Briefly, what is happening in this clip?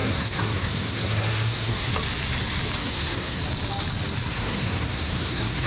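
Fried rice with vegetables sizzling steadily on a hot steel flat-top griddle while being stirred and scraped with metal spatulas, with a low steady hum underneath.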